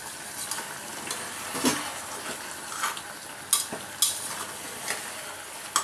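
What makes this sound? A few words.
frying food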